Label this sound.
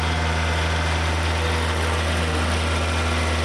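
tractor engine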